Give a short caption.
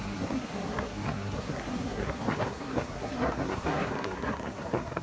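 Small passenger ferry underway, its engine a steady low hum beneath gusts of wind buffeting the microphone and the rush and splash of water and wake.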